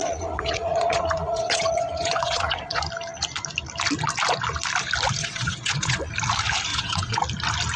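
Water splashing and dripping as a plastic toy aircraft carrier is swished and rubbed by hand in shallow muddy water. A faint steady whine sounds through the first three seconds.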